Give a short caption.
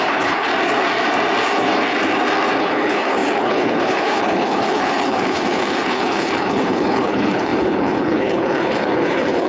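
CF-18 Hornet fighter jet flying past with its twin General Electric F404 engines in full afterburner, loud and steady.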